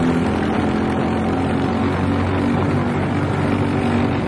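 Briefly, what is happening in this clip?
Onboard sound of a Briggs & Stratton LO206 kart's single-cylinder four-stroke engine running hard at racing speed.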